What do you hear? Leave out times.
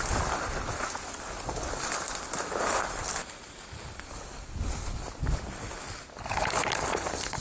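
Footsteps and rustling as a hunter walks through a field and tall dry grass, with wind buffeting the microphone in uneven gusts.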